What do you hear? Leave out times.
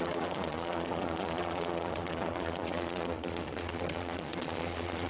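Heavy rain and hail pelting a truck's roof and windows, heard from inside the cab as a dense, steady drumming of many small hits.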